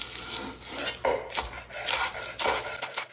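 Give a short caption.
Chef's knife on a wooden cutting board.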